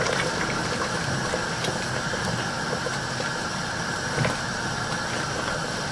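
Wooden spoon stirring lentil soup in a stainless steel pot, with a few light knocks and one louder knock about four seconds in, over a steady low hum.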